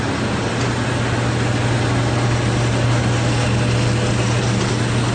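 DuPont Cyrel FAST TD 1000 solventless flexo plate developing machine running: a steady low hum over an even rushing noise, a little louder from about half a second in.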